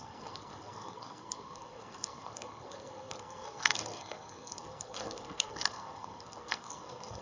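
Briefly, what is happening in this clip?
Sparrows pecking and cracking seeds on a wooden feeder tray: faint scattered clicks and crunches.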